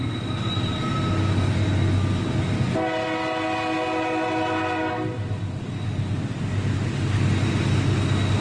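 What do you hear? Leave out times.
Diesel locomotive's multi-tone air horn sounding four blasts, long, long, short, long, over the steady rumble of the approaching train.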